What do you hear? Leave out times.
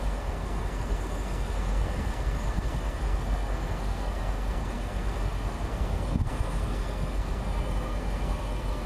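X61 (Alstom Coradia Nordic) electric commuter train pulling away slowly: a steady low rumble with a faint electric whine.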